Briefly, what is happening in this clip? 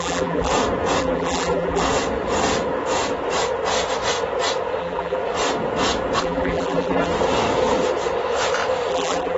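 A small bristle paintbrush rubbing and scratching across a canvas in short, repeated strokes, over a low steady hum.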